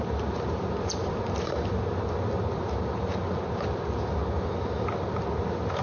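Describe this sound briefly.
A handful of small, sharp metallic clicks and ticks.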